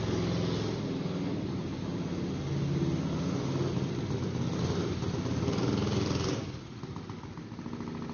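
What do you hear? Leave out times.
Small minibike engine running as it is ridden, its pitch wavering up and down.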